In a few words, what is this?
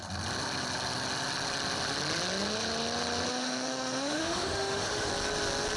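tractor engine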